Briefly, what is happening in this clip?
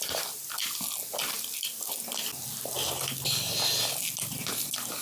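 Bare hands squishing and kneading cooked rice with egg curry gravy on steel plates: irregular wet squelches with sharp clicks of fingers and food against the metal.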